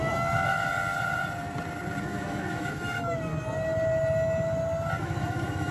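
Electric motor of a battery-powered automatic sugarcane juice machine whining steadily as sugarcane sticks are fed in, its pitch dipping and rising a little a few times. A dense low rumble runs underneath.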